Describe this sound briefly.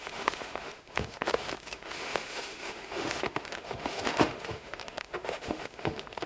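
Packaging crinkling and rustling, with irregular knocks and scrapes, as a part is worked out of a tightly packed cardboard box.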